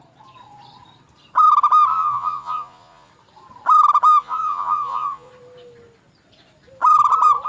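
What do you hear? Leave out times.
Zebra dove (perkutut) singing.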